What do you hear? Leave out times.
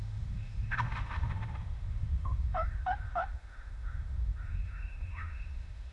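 Wild turkey gobbling.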